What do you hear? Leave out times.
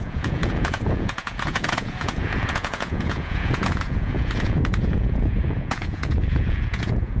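Sustained small-arms fire from several automatic rifles and a machine gun: rapid, overlapping shots with no pause.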